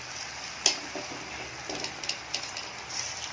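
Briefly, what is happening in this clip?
Battered cauliflower florets deep-frying in hot oil.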